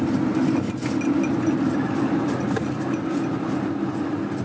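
Car driving on the open road, heard from inside the cabin: steady engine and road noise with light clicking rattles.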